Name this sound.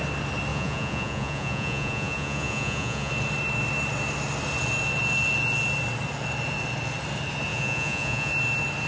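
combine harvester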